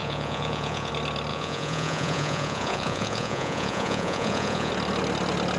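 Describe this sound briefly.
Old Case farm tractor's engine running steadily as the tractor is driven.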